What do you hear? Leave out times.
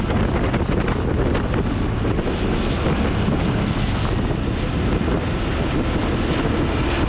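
Quad bike riding along: its engine running under heavy wind buffeting on the microphone.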